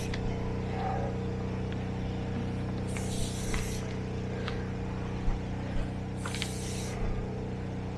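Polyethylene well downpipe being fed by hand down a well casing: three short scraping swishes a few seconds apart as each length is pulled over the casing rim, with a few light clicks. A steady low mechanical hum runs underneath.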